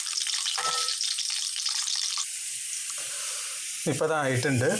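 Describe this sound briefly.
Whole Indian gooseberries sizzling and crackling in hot oil in an aluminium pan as they are turned with a wooden spatula.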